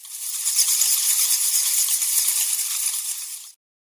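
A high, fizzing hiss of noise for a logo intro. It fades in quickly and cuts off suddenly just before the end.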